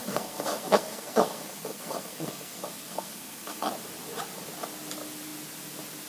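Inflated latex 260 twisting balloons faintly rubbing and squeaking against each other and the hands as a balloon figure is handled and twisted, in a run of short squeaks and rubs that thin out after about four seconds.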